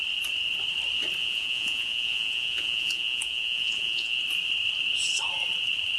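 Steady, high-pitched chorus of frogs calling without a break.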